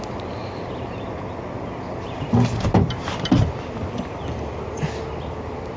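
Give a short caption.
Small Mercury outboard motor running steadily at low trolling speed, with water noise.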